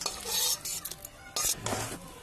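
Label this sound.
spatula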